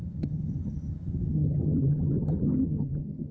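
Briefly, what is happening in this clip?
A diver breathing through a regulator underwater: each exhalation sends a burst of bubbles rumbling and gurgling past the chest-mounted camera.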